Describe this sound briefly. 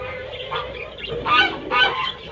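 A flock of domestic pigeons cooing: low, wavering coos repeated over and over from several birds, with short, sharper sounds mixed in.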